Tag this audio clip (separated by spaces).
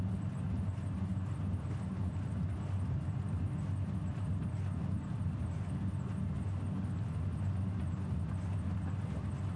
engine machinery compressor Operation pump Hum machine generator industrial water motor mechanical